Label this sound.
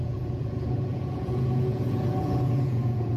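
locomotive engine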